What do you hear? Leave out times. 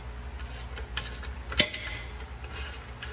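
Scattered metallic clicks and clinks of a wrench working on a steel catalytic converter as its dummy oxygen-sensor plugs are unscrewed.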